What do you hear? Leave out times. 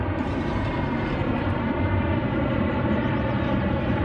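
A distant engine, growing steadily louder, its hum sinking slightly in pitch as it comes closer.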